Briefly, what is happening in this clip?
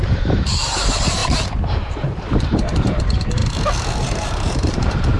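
Wind rumbling steadily on the microphone over open sea.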